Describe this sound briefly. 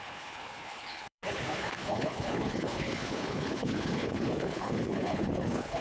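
Voices of roadside spectators as a bunch of racing cyclists passes.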